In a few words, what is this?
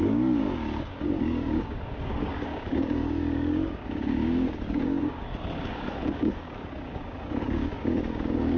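dirt bike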